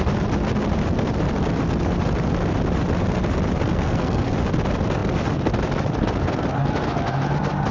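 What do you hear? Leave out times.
Caterham Seven race car at speed: heavy wind rushing over the exposed microphone, with the engine running hard underneath. The engine note shifts pitch a few times as the car drives through the corners.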